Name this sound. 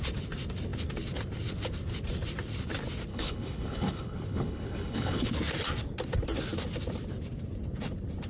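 ratchet wrench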